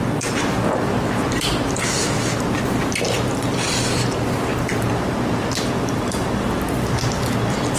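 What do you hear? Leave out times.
Close-up eating sounds of a person biting and chewing dry smoked pork with rice by hand.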